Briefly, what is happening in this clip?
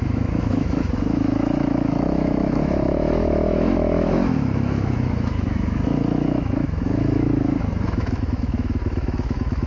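2019 Yamaha YZ450FX's single-cylinder four-stroke engine under way on a dirt trail, its note rising and falling again and again as the throttle is opened and shut.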